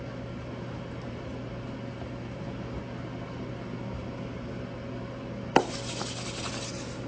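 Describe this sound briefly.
Hands rubbing and stretching pizza dough on a floured counter over a steady low hum.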